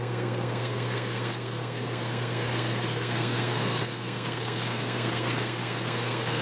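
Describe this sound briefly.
A straw-handling machine running steadily, its slatted hopper conveyor carrying loose straw. A loud low hum and an even hiss.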